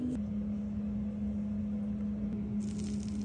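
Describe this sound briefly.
Onions and peppers sizzling on a hot flat-top griddle over a steady low hum.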